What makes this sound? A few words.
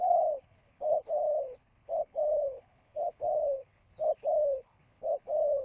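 dove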